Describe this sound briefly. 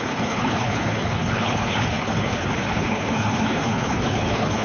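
Steady hum and running noise of a light rail tram, heard from inside the driver's cab.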